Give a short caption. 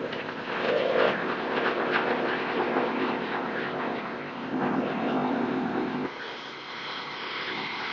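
Engine noise of an F-22 Raptor jet fighter and a P-51 Mustang flying past together in formation.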